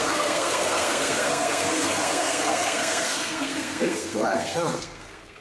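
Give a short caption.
Commercial flushometer toilet flushing.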